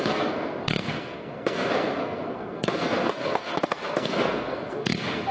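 Aerial fireworks going off in quick succession: a dozen or so sharp bangs at irregular intervals over a continuous hissing crackle of bursting shells and comets.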